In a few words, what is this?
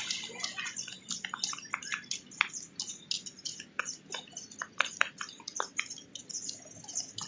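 footsteps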